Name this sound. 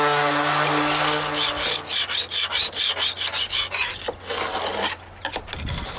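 sander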